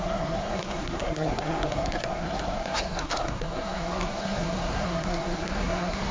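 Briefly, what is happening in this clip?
Benelli 300 motorcycle with an aftermarket SC Project exhaust pulling hard under acceleration, its engine note climbing gradually through the gears.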